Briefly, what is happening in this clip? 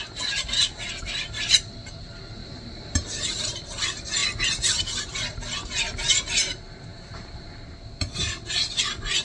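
A Nitro-V steel gyuto edge stroked back and forth with light pressure on a 12000-grit Shapton Kuromaku whetstone.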